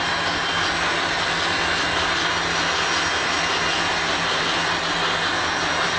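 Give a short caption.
Blade MSR micro radio-controlled helicopter flying, its small electric motors and spinning rotor giving a steady whine.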